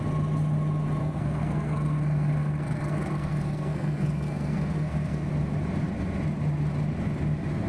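The V8 diesel engine of a CC201 (GE U18C) locomotive running steadily: a deep, even drone with a constant high whine above it.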